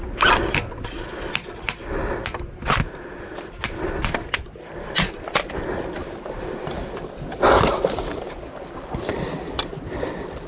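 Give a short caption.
Irregular scrapes, clicks and knocks of boots and fishing gear on rough rock: a fishing rod, spinning reel and gaff being handled while the angler stands on the cliff edge.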